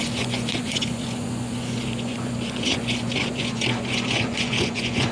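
A knife scraping and cutting at a slippery fish on a table: a run of short scrapes and clicks, coming quicker in the second half, over a steady low hum.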